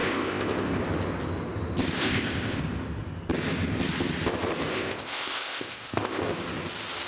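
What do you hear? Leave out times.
Aerial firework shells bursting in a dense, continuous barrage.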